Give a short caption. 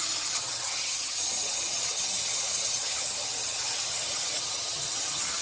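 A few short clicks and whirs as a larger bit is fitted and tightened in the chuck of a Hoto brushless cordless drill.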